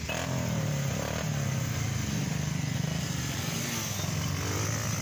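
Motorcycle engine running steadily, with a low pulsing note that wavers slightly in pitch, over a hiss of wind or road noise.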